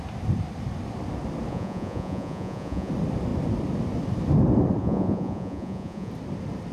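Heavy downpour rain falling steadily, with a low rumble of thunder that swells to its loudest about four and a half seconds in.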